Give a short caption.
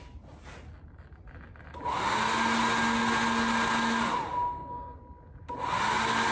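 Super Beast load tester in the meter socket switched on and off repeatedly, running with a steady whir and hum while it draws a heavy test load.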